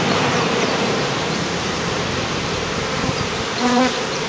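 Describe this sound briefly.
A swarm of honey bees that has just moved into a nuc box, buzzing at the entrance: a steady hum, with several louder buzzes as single bees fly close past.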